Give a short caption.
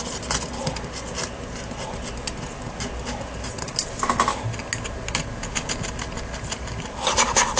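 Hands and small tools working on a tablet during a screen replacement: irregular scraping, light clicks and taps of plastic and glass parts, coming in short clusters with quieter pauses between.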